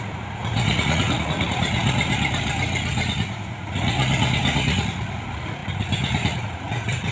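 Belarus MT-50 tractor's diesel engine running under load while clearing land. Its drone rises and eases every few seconds.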